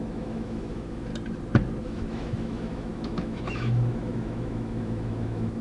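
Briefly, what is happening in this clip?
Steady low electrical hum.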